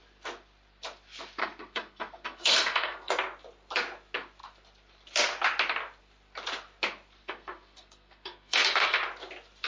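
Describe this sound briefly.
Table football in play: a rapid, irregular run of sharp knocks as the ball is struck by the plastic players and bounces off the table walls, with the rods clacking.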